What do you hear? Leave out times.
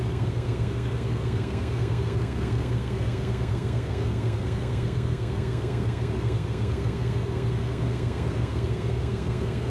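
Light propeller aircraft's engine droning steadily in flight, a loud, even hum that does not change in pitch or level.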